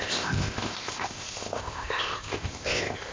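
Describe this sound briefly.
Goat kids bleating quietly a few times.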